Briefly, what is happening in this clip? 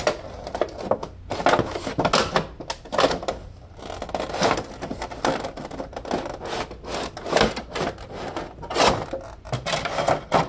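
Hands unboxing a cardboard toy box: tape and plastic film picked at, peeled and crinkled, and cardboard flaps pulled open.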